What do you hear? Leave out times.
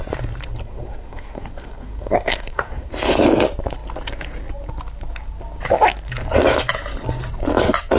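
Close-up eating sounds of a person slurping saucy noodles.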